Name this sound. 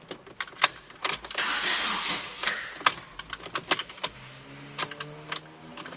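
car starter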